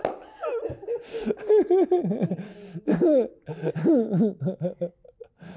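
A man laughing in a string of short bursts, with a brief click just after the start.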